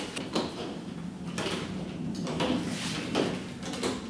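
Plastic bottles, syringes and tubing being handled on a tabletop: a scatter of short knocks, clicks and rustles.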